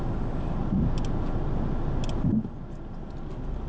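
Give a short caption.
Steady rumble of a car and road, heard from inside the vehicle in slow traffic, with scattered sharp ticks and two dull knocks.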